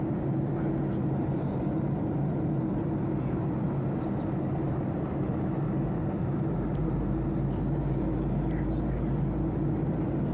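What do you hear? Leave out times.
Aircraft cabin noise at cruise: a steady drone of engines and rushing air with a constant hum.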